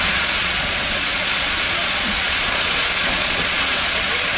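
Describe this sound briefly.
Steam locomotive hissing steadily as steam escapes.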